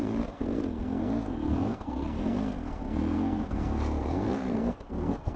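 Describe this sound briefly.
KTM enduro dirt bike engine being ridden hard, its pitch rising and falling over and over as the throttle is worked.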